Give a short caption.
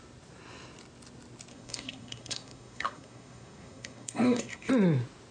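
An egg cracked into a small glass measuring cup and poured into a mixing bowl.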